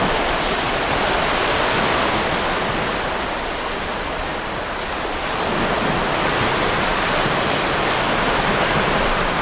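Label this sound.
ocean waves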